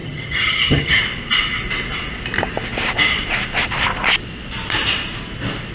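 Gloved hands and a knife working a raw whole pig carcass on a stainless-steel table: a string of clicks, knocks and rustling, the sharpest knock about three and a half seconds in.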